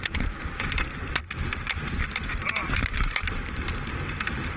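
Skis running through soft snow, a continuous hiss with wind buffeting the microphone, broken by frequent sharp clicks and knocks.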